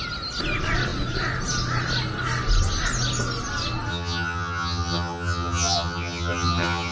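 Several songbirds chirping and calling over each other in a busy chorus of short, quick high notes.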